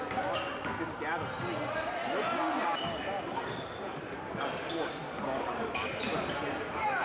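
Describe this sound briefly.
Live gym sound of a high school basketball game: a basketball dribbling on the hardwood floor amid shoes on the court and the voices of players and spectators, echoing in a large gym.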